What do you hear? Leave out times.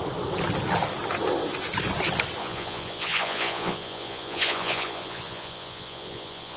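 Canoe paddle strokes.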